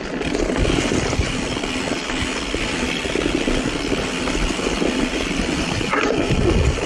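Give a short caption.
Mountain bike riding over a dirt forest singletrack: tyres rolling on dirt and leaves, and the bike knocking and rattling over bumps.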